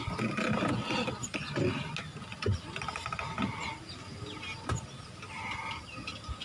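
A single sharp click of a golf club striking the ball on a chip-and-run shot, about four and a half seconds in, with a few fainter taps before it.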